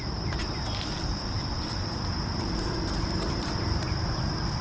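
A steady, high-pitched drone of insects, one unbroken tone, over a low rumbling noise, with a few faint ticks.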